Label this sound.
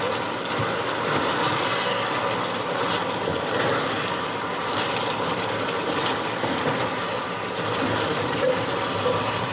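boiling curry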